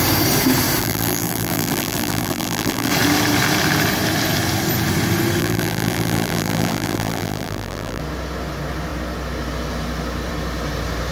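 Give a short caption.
Heavy diesel lorry engines running under load as the trucks climb a hairpin bend.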